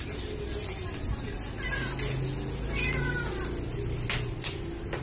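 A cat meowing faintly a few times, each a short call falling in pitch, over light rustling of plastic wrap on a cardboard parcel. Two sharp clicks near the end are the loudest sounds.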